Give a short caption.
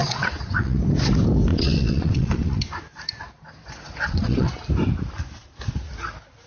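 Dogs wrestling and playing tug-of-war.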